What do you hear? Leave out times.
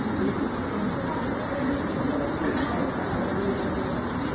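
Speckled bush cricket stridulating: a rapid, even train of high-pitched ticks that breaks off briefly a few times.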